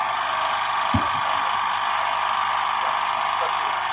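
A steady mechanical drone with hiss, like a running engine, that holds an even level throughout. There is one short low thump about a second in.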